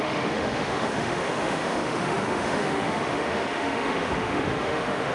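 Steady, even din of a busy indoor model show, with a 1:16-scale RC heavy-haul truck and trailer driving through; no single sound stands out.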